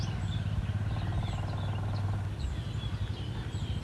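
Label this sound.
engine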